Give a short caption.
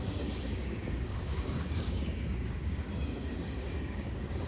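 A long freight train of covered hoppers, tank cars and flatcars rolling past close by, its steel wheels running over the rails in a steady, continuous noise.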